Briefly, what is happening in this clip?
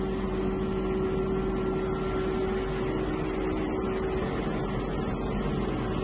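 Heidelberg Speedmaster SM 72 V four-colour offset press running.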